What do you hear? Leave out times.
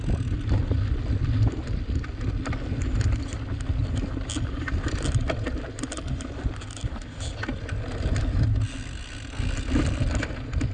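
Wind buffeting the microphone over the tyre and rattle noise of a cyclocross bike ridden hard across rough ground, with scattered sharp rattles.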